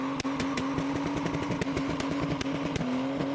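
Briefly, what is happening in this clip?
Toyota Supra six-cylinder engines heard through aftermarket exhausts in a run of short clips. First a car comes by with its pitch falling.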